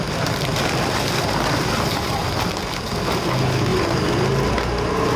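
Crackling and rustling of a woven plastic sack and its packing as a large sailfin lizard is pulled out of it, with many small crinkles and scratches. A low steady hum comes in about two-thirds of the way through.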